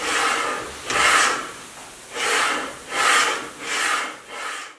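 The aluminium arm of a home-built surface grinder attachment for a belt grinder is slid back and forth along its rail by hand, making about six rushing strokes. The grinder's motor is not running. The sound cuts off suddenly near the end.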